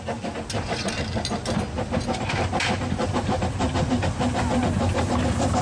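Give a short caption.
Quarry Hunslet 0-4-0 saddle-tank steam locomotive bringing its train in.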